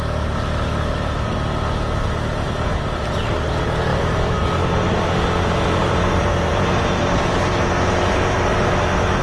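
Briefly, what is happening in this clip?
Scooter engine running under way with a steady low rumble, its note rising and falling with the throttle.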